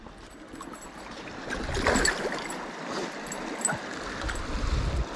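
Flowing river water, a steady rushing trickle, with two louder stretches of splashing, rumbling noise about one and a half seconds in and again near the end.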